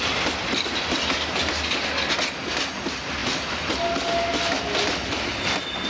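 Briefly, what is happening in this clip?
Freight hopper wagons rolling past close by, a steady clatter of wheels over the rails.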